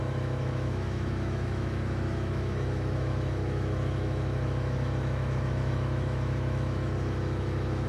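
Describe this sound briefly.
A crane's engine running steadily while it hoists and tips a heavy engine block on its chain.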